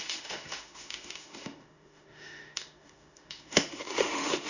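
Pocket knife blade cutting through packing tape on a cardboard box, with scraping of the blade and cardboard and paper handled. Quieter in the middle, then a run of sharp clicks and scrapes near the end as the blade slits along the seam.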